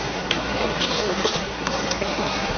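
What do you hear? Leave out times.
Two people eating soup with metal spoons: slurping and chewing, with small clinks of spoons against stainless steel bowls over a steady low room hum.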